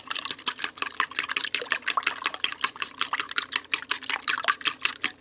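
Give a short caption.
A pair of chopsticks whisking raw eggs in a bowl.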